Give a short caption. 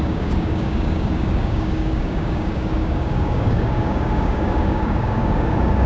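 City street traffic.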